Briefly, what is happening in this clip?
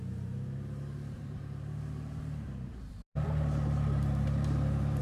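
LuAZ-969 Volynets off-roader's engine running hard under load as it pushes through mud, holding a fairly steady pitch.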